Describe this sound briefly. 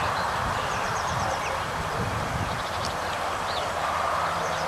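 Small birds chirping and trilling on and off over a steady outdoor hiss.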